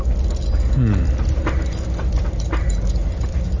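A man's low, falling 'hmm' about a second in and again at the end, over a steady low ambient rumble and a light metallic jingling, like small metal links moving.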